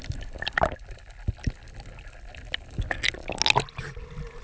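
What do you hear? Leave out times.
Underwater sound picked up by a camera in its housing while a diver swims: a continuous low rumble and gurgle of water moving past the housing, with scattered sharp clicks and knocks.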